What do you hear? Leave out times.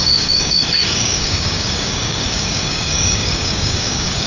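Insects calling.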